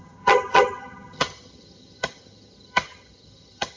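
A car horn beeps twice in quick succession, followed by faint, sharp clicks spaced evenly, a little more than one a second.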